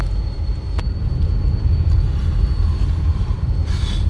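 Car driving slowly on a rough dirt road, heard from inside the cabin: a steady low rumble with a few light knocks.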